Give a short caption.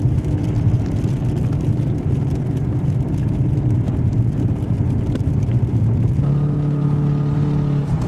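A car engine heard from inside the cabin while driving across a snow-covered lot, under a constant rush of tyre and wind noise.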